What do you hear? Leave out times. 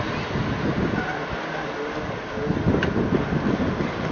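A JR 185-series electric express train rumbling away into the distance along the track after passing a level crossing, with gusts of wind buffeting the microphone.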